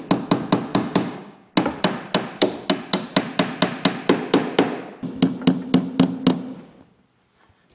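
Claw hammer nailing a half-inch plywood nesting-box divider: quick blows about four a second, in three runs with short pauses between. A ring sounds under the last few blows, and the hammering stops about six and a half seconds in.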